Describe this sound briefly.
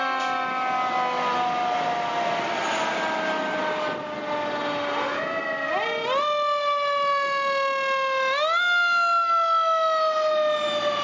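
Fire engine sirens on passing fire trucks.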